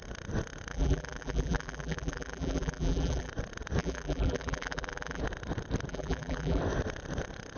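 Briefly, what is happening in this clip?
Camera strapped to a bicycle seatpost rattling constantly on a fast road descent, with many irregular knocks over a steady rush of wind and tyre noise. A thin, steady high whine sits above it.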